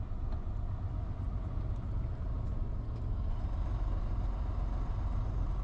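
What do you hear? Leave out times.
Semi truck's diesel engine running steadily, a deep rumble heard from inside the cab as the truck rolls slowly.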